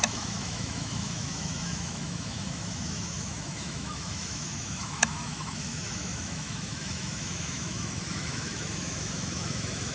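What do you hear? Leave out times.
Steady outdoor background rumble and hiss.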